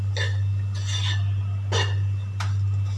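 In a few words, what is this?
spoon in pan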